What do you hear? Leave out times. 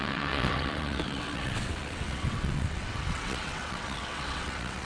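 Outdoor walking ambience: irregular low thumps of footsteps and handling on a body-worn camera over a steady low mechanical hum, with light wind on the microphone.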